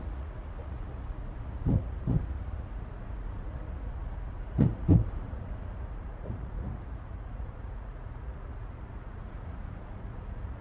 Standing under Vytautas The Great bridge in Kaunas. Dripping water from above...
Kauno miesto savivaldybė, Kauno apskritis, Lietuva